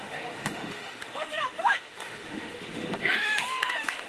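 Women's voices calling out on a beach volleyball court, with a few sharp hits of the ball; about three seconds in, several high voices shout loudly together as the point ends.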